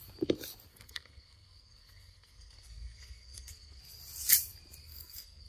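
A steady high insect drone in the forest under scattered snaps and rustles of branches and leaves as macaques climb and move in the tree, the loudest snap coming about four and a half seconds in.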